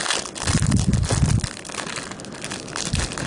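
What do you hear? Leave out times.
Clear plastic wrapper of a trading-card pack crinkling and crackling as it is handled and torn open by hand, with a few dull bumps from the handling.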